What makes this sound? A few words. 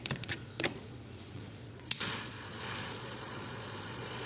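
butane torch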